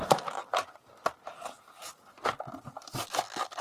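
A cardboard-and-plastic blister toy package being torn open by hand: irregular tearing, crinkling and sharp snaps of card and plastic.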